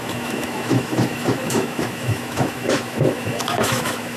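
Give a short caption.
Scattered light taps and handling noises as a paintbrush and hands work over a football cleat: a few short clicks and knocks, irregularly spaced, over a faint steady room hum.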